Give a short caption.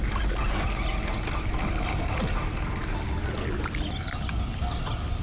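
Spinning rod and reel handled through a cast and retrieve: scattered light clicks and ticks over a low rumble.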